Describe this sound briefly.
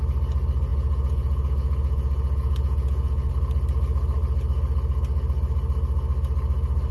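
Ford pickup truck's engine idling steadily at the tailpipe during a cold-weather warm-up after a cold start, with the exhaust pulsing low and even.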